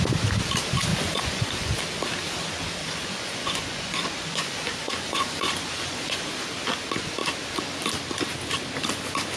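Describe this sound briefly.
Pestle pounding a wet red paste in a clay mortar.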